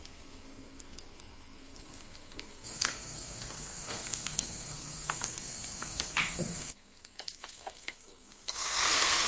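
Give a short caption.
Sliced almonds, cashews and raisins sizzling in hot fat in a pan, a steady hiss with scattered small pops.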